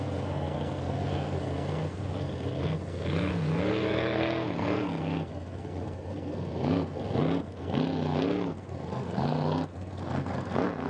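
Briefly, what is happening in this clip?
Supercharged V8 engines of hot-rod drag boats running hard on the water, the engine note rising and falling as the throttle works.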